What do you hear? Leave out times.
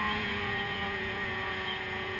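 Snowmobile engine running steadily under way.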